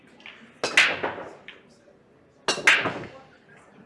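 Break shot in 10-ball pool: the cue strikes the cue ball, which smashes into the racked balls about a second in with a loud crack. A second sharp clatter of balls colliding comes near three seconds in.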